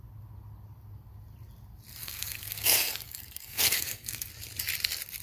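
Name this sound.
footsteps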